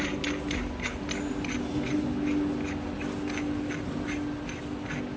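The crimping head of a pneumatic perfume bottle crimping machine being turned by hand to unscrew it. It gives a steady run of sharp clicks, about three a second, over a low hum.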